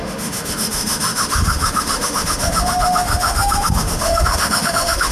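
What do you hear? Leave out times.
Graphite pencil shading on a paper drawing sheet being rubbed and blended with a scrap of paper, in repeated back-and-forth rubbing strokes.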